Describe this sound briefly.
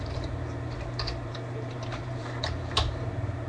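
Typing on a computer keyboard.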